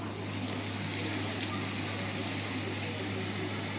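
Masala paste sizzling in hot oil in a nonstick pan as it is stirred with a spatula, a steady hiss over a constant low hum.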